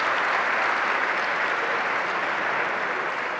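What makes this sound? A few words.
audience applause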